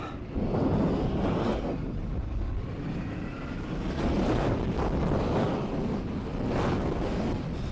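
Riding sound from a Honda CB500X on a wet gravel track: heavy wind rumble on the microphone over the bike's parallel-twin engine and tyre noise. It gets louder about half a second in.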